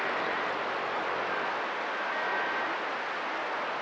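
Steady hiss and static from a CB radio receiver on channel 28 (27.285 MHz) during skip conditions, with no readable voice. A faint thin tone comes through briefly about two seconds in.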